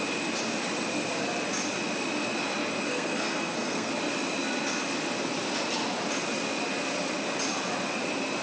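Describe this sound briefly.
Stretch film production line running: a steady machine hum and whir with a constant high-pitched whine, and a few isolated sharp clicks.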